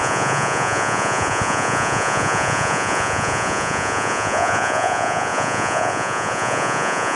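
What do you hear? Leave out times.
Heavy tropical rain pouring onto a flooded street, a dense, steady hiss of rain striking water-covered road over water running across the surface.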